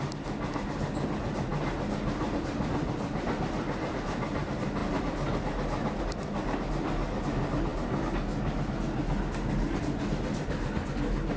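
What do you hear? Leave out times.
A train running along the line, heard from inside a carriage at an open window: a steady rumble with the clickety-clack of wheels over rail joints.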